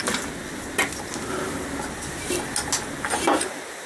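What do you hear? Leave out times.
Metal engine parts clinking and clicking as an aluminium cam follower holder and its bolts are handled and seated on a Honda XL1000 Varadero cylinder head, in scattered irregular taps.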